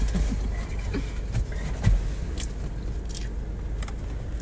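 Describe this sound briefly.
A person chewing a bite of mini donut, with faint mouth sounds and a couple of soft clicks, over a steady low hum.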